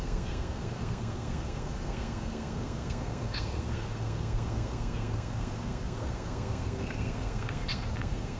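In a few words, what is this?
bird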